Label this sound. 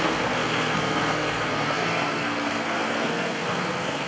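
propeller plane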